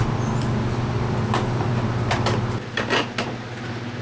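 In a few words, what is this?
wooden frame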